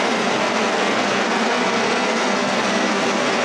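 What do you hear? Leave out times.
A New York City Subway R44 car standing in the station with a steady hum.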